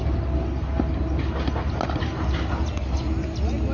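A cricket bat striking the ball: one sharp crack about halfway through, the loudest sound by far, over a steady outdoor background.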